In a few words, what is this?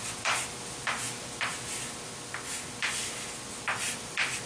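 chalk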